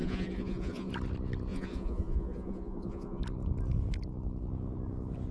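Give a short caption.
A steady motor drone at one constant pitch.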